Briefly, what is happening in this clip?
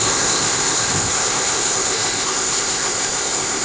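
Cordless drill running continuously at a steady speed, spinning a homemade wooden centrifuge rotor, with a steady motor whine.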